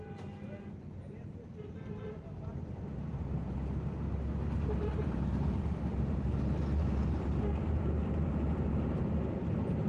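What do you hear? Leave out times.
Vehicle horns honking several times over roadside traffic.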